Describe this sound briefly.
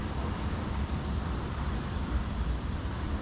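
Steady low engine rumble with an even hum, like a motor vehicle running at idle.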